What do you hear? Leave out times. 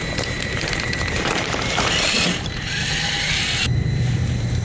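Small electric RC crawler (Traxxas TRX-4M Bronco) driving slowly over broken wooden floorboards and debris. A steady high motor-and-gear whine runs under irregular clicks and crunches of wood and grit beneath the tyres.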